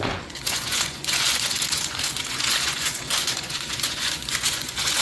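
Plastic bag of brown sugar and cinnamon topping crinkling as it is opened and handled: faint, irregular rustles.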